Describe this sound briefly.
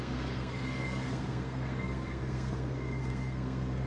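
City street traffic.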